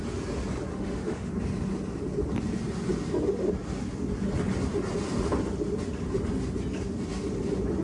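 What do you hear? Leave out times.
Steam-hauled passenger train rolling along the track, heard from aboard a coach: a steady rumble with scattered clicks of the wheels.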